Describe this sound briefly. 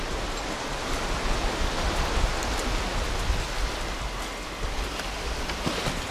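Wind buffeting the microphone with a heavy low rumble over a steady wash of surf and open water.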